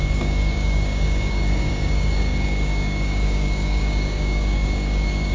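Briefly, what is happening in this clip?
Steady machine hum with a constant thin high whine above it, unchanging throughout.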